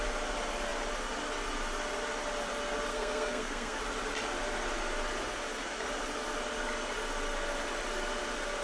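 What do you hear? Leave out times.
Shark ION robot vacuum running across a hardwood floor.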